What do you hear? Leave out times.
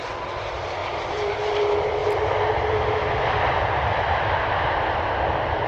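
Engines of an Airbus A330-200 MRTT twin-jet running on the landing rollout.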